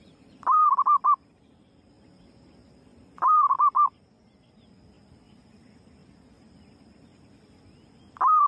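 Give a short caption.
Zebra dove (perkutut) calling: seven short bursts of rapid cooing notes, spaced unevenly.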